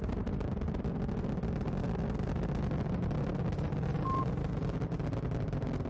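Saturn V rocket engines roaring at liftoff: a steady, dense rumble. Two short beeps sound, about three and a half and five and a half seconds in.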